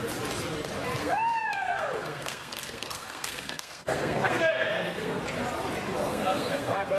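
Voices talking in a large, echoing sports hall. About a second in, one voice gives a long drawn-out call that rises and then falls in pitch. The sound drops out suddenly for a moment just before five seconds, and the talking picks up again right after.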